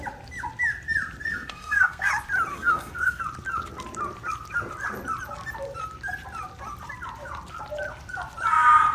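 Australian Shepherd puppy whimpering in a rapid run of short, high, falling whines, crying for its mother. The cries turn louder and more drawn out near the end.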